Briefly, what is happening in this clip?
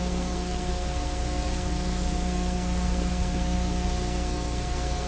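Steady electrical hum and hiss with no other sound: the noise floor of a transfer of a silent 9.5 mm home movie.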